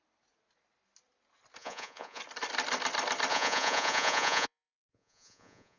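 Sewing machine stitching cloth: a rapid, even stitching rhythm starts about one and a half seconds in, builds up to full speed, then cuts off suddenly about four and a half seconds in.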